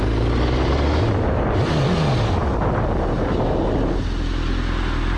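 Suzuki GSX-R 1000 K7's inline-four engine running just after a push start on a flat battery, revved up and down about two seconds in. A rushing noise over it drops away after about four seconds, leaving a steady idle.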